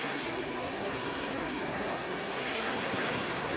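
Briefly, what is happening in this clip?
Cars of a long mixed freight train rolling steadily past: the steady rumble and clatter of steel wheels on the rails, with thin high squealing tones running through it.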